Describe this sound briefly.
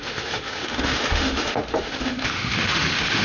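Plastic freezer bag crinkling and cracking as a block of frozen chopped onions is broken apart in it, with small clicks of frozen pieces. In the latter part, frozen diced hash browns rattle as they are poured from their bag into a crock pot.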